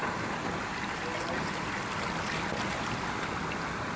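A boat under way: its motor running with a steady low hum, and wind buffeting the microphone.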